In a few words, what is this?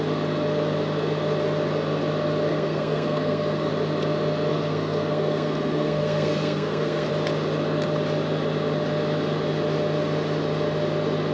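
electric hum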